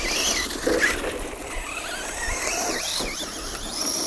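Remo Hobby EVO-R 1/8 brushless truggy driving, its electric motor whine wavering up and down in pitch with the throttle, over a low rumble.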